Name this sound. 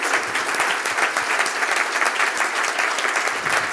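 applause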